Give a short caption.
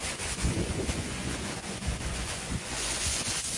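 Pressure washer lance spraying a high-pressure water jet onto concrete paving slabs: a steady hiss and splatter.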